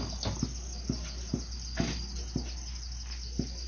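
Hand mixing a thick rice-flour and gram-flour batter in a steel bowl: a string of short, irregular clicks and taps.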